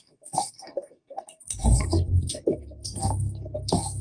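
Black Labrador retriever licking and biting into a mound of raw minced meat: quick, irregular wet mouth smacks and clicks. A low steady rumble joins in at about two seconds and carries on under the smacking.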